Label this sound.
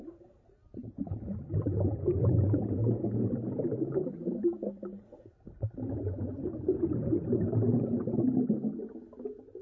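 aquarium bubbles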